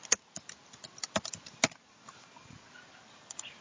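Typing on a computer keyboard: a quick run of separate key clicks in the first two seconds, then a couple more clicks near the end.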